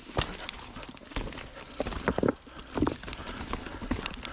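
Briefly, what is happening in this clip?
Mountain bike rolling along a dirt trail, the frame and drivetrain clattering with irregular knocks over rough ground.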